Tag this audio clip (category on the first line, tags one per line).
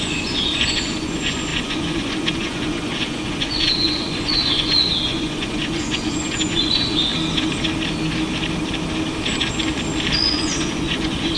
Soundscapes > Nature
alice-holt-forest
soundscape
Dendrophone
artistic-intervention
sound-installation
modified-soundscape
data-to-sound
natural-soundscape
raspberry-pi
phenological-recording
weather-data
field-recording
nature